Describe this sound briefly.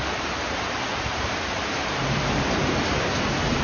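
Heavy hailstorm with rain pouring down, a dense steady hiss, with low rumbles swelling now and then.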